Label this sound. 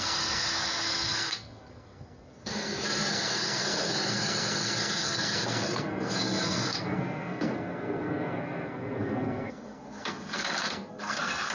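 power drill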